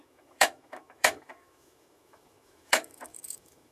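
Three sharp clicks from the ignition of a camper van's two-burner LPG hob as the burner under an Omnia oven is lit, the last click followed by a short hiss as the gas catches.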